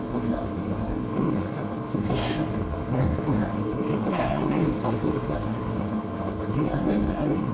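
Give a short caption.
Train running slowly over jointed track and through points, heard from inside at the front of the train: a steady rumble with irregular knocks and clacks as the wheels cross rail joints and switches, and a thin steady hum underneath.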